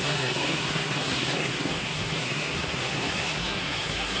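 A motor vehicle engine running on a waterlogged street amid a steady hiss, with a deeper rumble joining about three and a half seconds in.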